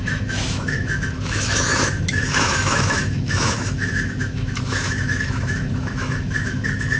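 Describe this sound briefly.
A person slurping and chewing instant noodles.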